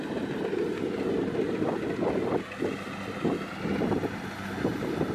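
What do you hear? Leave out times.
Kubota DC70 rice combine harvester's diesel engine running steadily under load while it cuts and threshes rice, with the clatter and rush of the header and threshing machinery over a steady low engine note.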